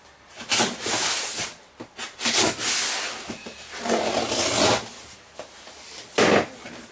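A cardboard shipping box being cut and pulled open: a blade slitting the packing tape and the cardboard flaps scraping and rasping in several short bursts. The loudest, a sharp scrape of cardboard, comes near the end.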